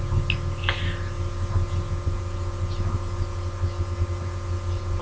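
Steady low hum with faint background noise, and a faint click about half a second in.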